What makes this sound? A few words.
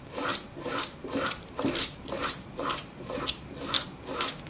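wire brush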